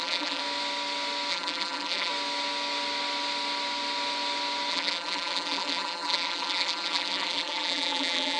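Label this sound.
workshop machine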